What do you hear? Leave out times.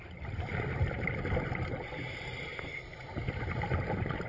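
Scuba breathing heard underwater.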